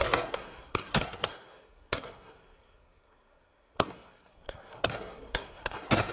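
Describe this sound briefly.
Shotguns firing at driven birds: a quick run of sharp shots, some loud and close, others fainter and farther down the line, each trailing off in an echo.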